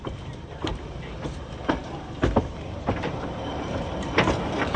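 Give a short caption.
2 ft gauge battery-electric locomotive rolling slowly over rail joints and pointwork, its wheels giving irregular clicks and knocks over a low rumble that grows louder as it approaches.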